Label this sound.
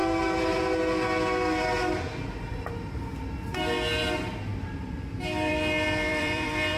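train horn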